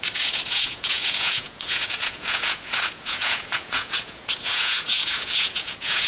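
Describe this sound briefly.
A metal blade sawing and scraping a cuttlefish bone, a dry rasping in quick repeated strokes as the soft bone crumbles away, shaping it for a casting mould.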